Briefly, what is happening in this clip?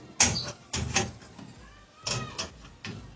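Irregular clicks and knocks of a room heater's coiled heating-element rod and its metal end terminals being handled and fitted against the corrugated metal reflector, about eight in all.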